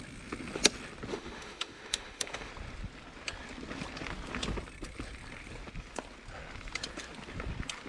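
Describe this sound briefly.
Mountain bike riding fast down a dry, rocky dirt trail: tyres rolling over dirt and rocks, frequent clicks and rattles from the bike over the bumps, with several louder knocks, over a steady rumble of wind on the microphone.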